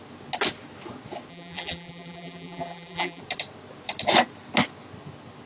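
Sparse clicking of a computer mouse and keyboard: about ten short, sharp clicks at irregular intervals, some in quick pairs.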